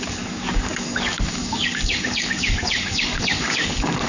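A songbird singing a quick run of about eight downslurred whistled notes, about four a second, after a single sharp click about one and a half seconds in.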